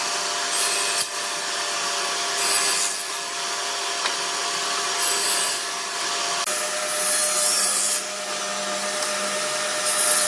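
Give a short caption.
Table saw running with a steady motor and blade hum, ripping wooden boards fed through the blade in repeated cuts.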